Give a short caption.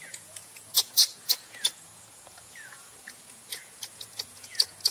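Baby macaque giving short, shrill squeals in scattered bursts.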